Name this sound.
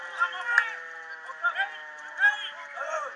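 siren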